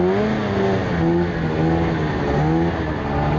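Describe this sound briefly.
Arctic Cat snowmobile engine running under way through deep snow, its pitch rising and falling again and again as the throttle is opened and eased off.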